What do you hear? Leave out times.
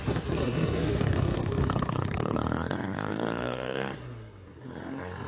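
1965 BSA Lightning 650 parallel-twin engine running.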